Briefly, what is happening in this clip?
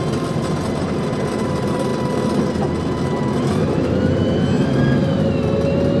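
Volvo B7TL double-decker bus heard from the lower saloon while under way: its diesel engine running with the whine of the Voith automatic gearbox, which rises and falls in pitch with the bus's speed several times.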